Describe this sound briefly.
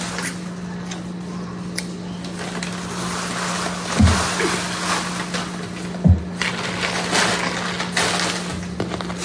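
Someone eating boiled crawfish with their fingers: scattered shell cracks and mouth-sucking noises over a steady low electrical hum.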